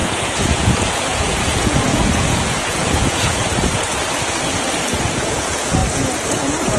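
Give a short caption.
Steady rushing of shallow water flowing over travertine terraces, with uneven low gusts of wind on the microphone.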